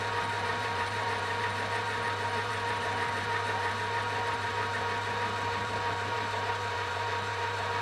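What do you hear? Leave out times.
Metal lathe running with an end mill spinning in its chuck, milling an aluminium plate fed against the cutter on the cross slide. The sound is a steady machine whine over a low hum.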